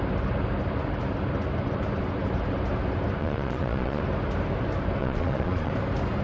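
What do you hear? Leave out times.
Steady, even background noise with a faint low hum underneath and no distinct events.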